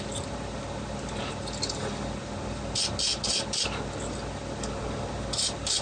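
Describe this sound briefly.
Quick, quiet scrubbing strokes on a small steel pin from an AR-15 bolt carrier group as it is cleaned of carbon, in three spells, the first the longest.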